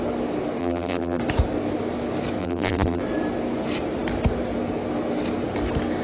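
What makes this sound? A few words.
trading cards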